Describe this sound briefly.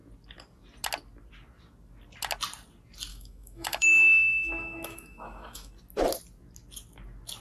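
Close-miked eating sounds.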